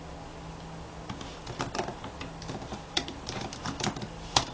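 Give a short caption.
Typing on a laptop keyboard.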